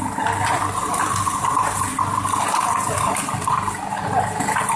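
A spoon scraping and stirring a chopped mixture inside a plastic food processor bowl, with scattered small clicks of the utensil against the bowl.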